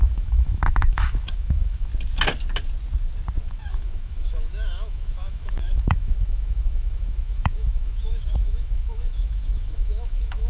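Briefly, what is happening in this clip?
Wind rumbling on the microphone.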